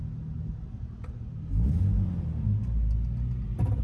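Nissan GQ Patrol's TB42 straight-six petrol engine heard from inside the cab: a low steady rumble while rolling along, growing louder about two seconds in as the engine note rises with acceleration. A short knock near the end.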